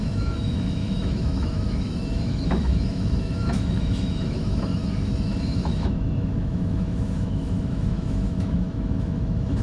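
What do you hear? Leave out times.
Steady rumble and hum of an NS DDZ double-deck electric train, heard inside the driver's cab.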